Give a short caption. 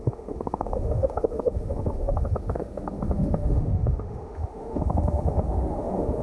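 Seawater heard through a camera held underwater: a muffled rumble with dense crackling and small clicks, everything above the low range dulled away.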